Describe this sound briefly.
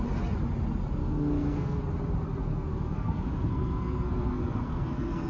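Supercar engines and road noise heard from inside a car's cabin at freeway speed, a steady low rumble with the engine note rising and falling a little.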